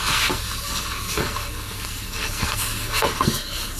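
Sheet of cardstock sliding and rustling as it is repositioned on a plastic punch board, followed by a few light taps and clicks. The sharpest click comes about three seconds in.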